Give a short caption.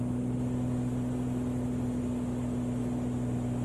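Beechcraft Bonanza V35B's six-cylinder piston engine and propeller droning steadily in flight, heard inside the cabin: a constant low hum with airflow noise and no change in power.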